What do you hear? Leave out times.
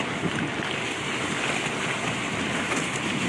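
Wind gusting on the microphone over choppy sea water: a steady rushing noise with uneven low rumbles from the gusts.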